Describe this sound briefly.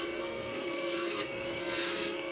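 Wood lathe running with a steady hum while a turning tool cuts a spinning wooden blank to shape a tapered, ogee-curved nose.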